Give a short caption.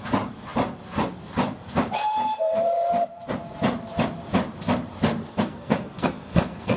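GWR Manor class 4-6-0 steam locomotive 7827 'Lydham Manor' pulling away with a train.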